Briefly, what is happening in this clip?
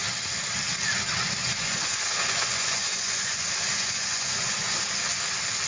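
Chopped potatoes sizzling in hot oil in a steel karai (wok), a loud, steady frying hiss.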